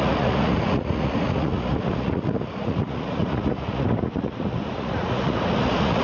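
Niagara's Horseshoe Falls plunging into the gorge: a steady, dense rush of falling water, with wind buffeting the microphone.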